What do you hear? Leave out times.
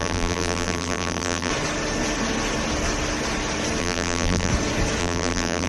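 Cardboard baling line running, an inclined conveyor feeding a horizontal hydraulic baler: steady mechanical noise with several constant hums.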